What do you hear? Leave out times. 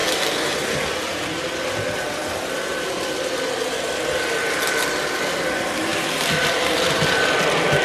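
O gauge model Pennsylvania 671 steam turbine locomotive running on three-rail track.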